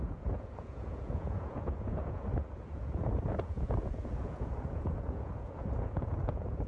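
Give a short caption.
Wind buffeting the phone's microphone: a gusty, low rumbling noise that rises and falls irregularly.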